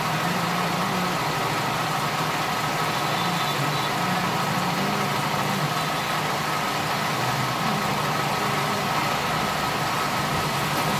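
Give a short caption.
Steady low mechanical drone like a running engine, unchanging throughout.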